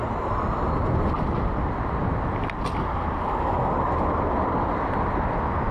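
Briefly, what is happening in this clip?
Wind rushing over the microphone of a bicycle-mounted action camera, mixed with street traffic: cars and a city bus running alongside.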